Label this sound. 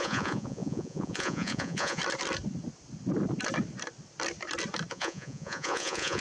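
fallow deer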